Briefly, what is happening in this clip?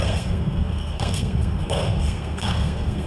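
A basketball being dribbled on a concrete court.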